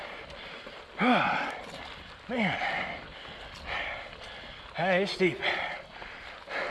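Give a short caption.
Hardtail mountain bike rolling over a dirt double track.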